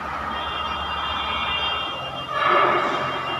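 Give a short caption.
A marker writing on a whiteboard.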